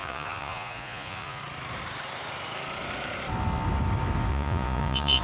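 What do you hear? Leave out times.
Yamaha R15 V4's single-cylinder engine revving, its pitch climbing as the bike accelerates away.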